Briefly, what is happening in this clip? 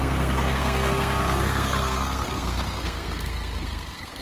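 Massey Ferguson 240 tractor's diesel engine running steadily under load while its rear blade levels loose soil.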